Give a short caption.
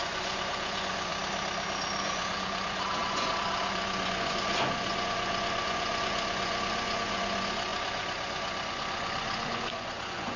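John Deere 160D LC excavator's diesel engine running steadily while the boom and bucket are worked.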